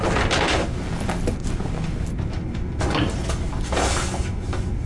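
A few brief rustles and light knocks of clothing and a bag being handled as someone moves about a small room: one about half a second in, then two more around three and four seconds in.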